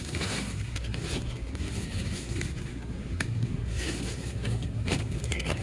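Domestic cat chewing dry kibble: irregular crunching and crackling over a steady low rumble.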